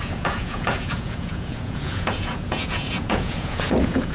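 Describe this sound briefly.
Chalk writing on a blackboard.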